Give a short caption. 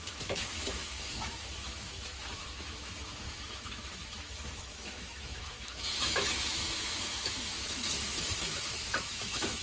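Wood fire crackling and popping in the firebox of a brick fish smoker.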